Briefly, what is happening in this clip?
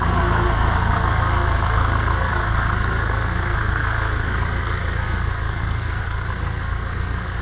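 Ferguson tractor engine running steadily as the tractor works a freshly tilled field, growing gradually fainter as it pulls away.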